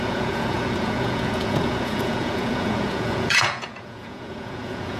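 A steel cleaver on a wooden cutting board: one sharp clack about three seconds in, over a low steady background, as the blade is finished cutting through a ball of noodle dough and meets or is set down on the board.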